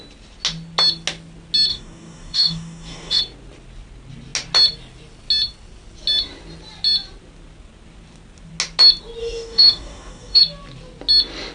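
Handheld mini HIFU facial device beeping in a steady rhythm, one short high beep about every three-quarters of a second as it fires its shots against the face, with a short break about two-thirds of the way through. A few sharp clicks stand out among the beeps.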